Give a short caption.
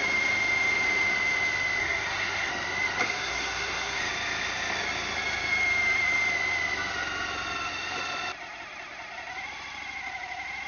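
Suzuki V-Strom DL1000's V-twin engine running under way.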